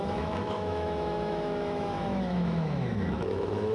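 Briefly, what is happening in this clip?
VW drag-race car engines revving and accelerating, their pitch climbing and falling again and again as they rev and shift.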